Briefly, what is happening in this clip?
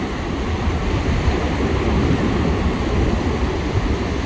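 Ocean surf washing on a beach, with wind buffeting the microphone as a low rumble.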